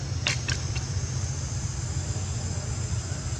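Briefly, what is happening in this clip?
Outdoor ambience: a steady high drone of insects over a steady low hum.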